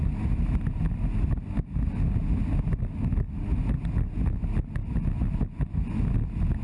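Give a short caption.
Jet ski running flat out over open water, with loud gusting wind and spray buffeting the microphone.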